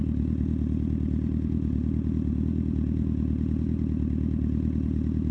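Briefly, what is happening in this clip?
Four-cylinder sportbike engine idling steadily, warm, while the owner checks whether one cylinder is misfiring.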